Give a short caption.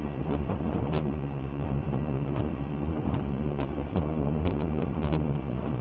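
Wind buffeting the microphone: a steady low rumble that flutters in loudness, with a few faint clicks.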